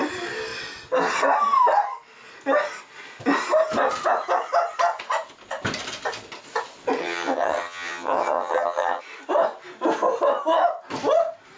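A human voice making choppy, wordless sounds in quick short bursts, several a second, with brief breaks between runs.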